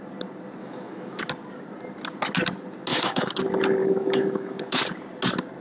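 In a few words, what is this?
keyboard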